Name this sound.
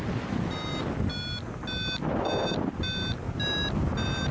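variometer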